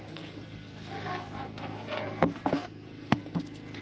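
Footsteps and handling noise as a person moves around the mower: a few short clicks and knocks, the sharpest a little after three seconds in, over a steady low hum.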